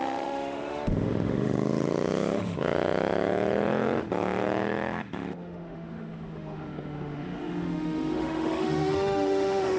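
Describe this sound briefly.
Sport motorcycles passing one after another through a corner, engines dropping in pitch as they brake in and climbing again as they accelerate out.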